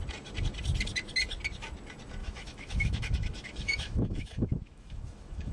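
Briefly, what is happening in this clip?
A deer playing in water: irregular splashes and dull low thumps.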